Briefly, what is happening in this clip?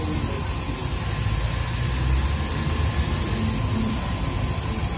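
Manual engraving machine's spindle motor running steadily while its cutter engraves letters into a black-and-white laminate plastic tag plate.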